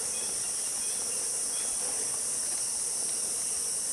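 Steady high-pitched chorus of insects, with a few faint short chirps in the first two seconds.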